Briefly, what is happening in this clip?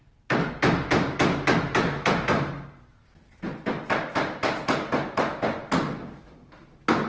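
Cordless impact driver fastening L brackets to a metal C-channel frame.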